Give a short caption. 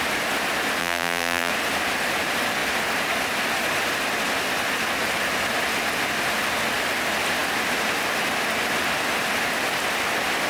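Heavy rain falling: a loud, steady hiss of a downpour that does not let up.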